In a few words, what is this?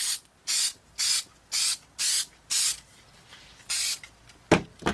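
spray can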